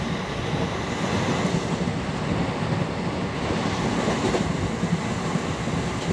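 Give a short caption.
Running noise of a moving passenger express train heard from inside a coach through its open barred window: a steady rumble and rattle of wheels on the rails.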